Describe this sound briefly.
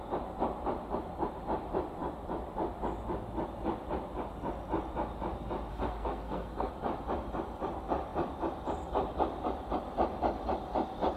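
Steam locomotive working a train.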